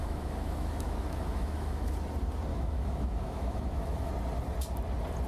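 Moving vista dome passenger train: a steady, loud low rumble of running noise.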